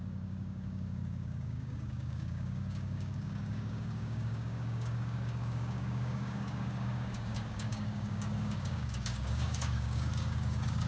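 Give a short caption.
1968 Chevrolet C60 grain truck's engine running as the truck drives slowly.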